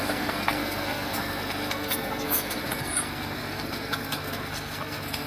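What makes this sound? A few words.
diesel engine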